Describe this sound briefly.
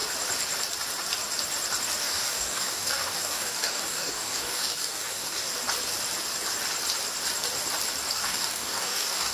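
Steady rain falling and pattering on surfaces, with scattered sharper drips.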